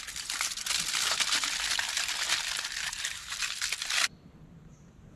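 Aluminium foil crinkling and crackling as it is scrunched by hand around a food parcel, for about four seconds, stopping abruptly.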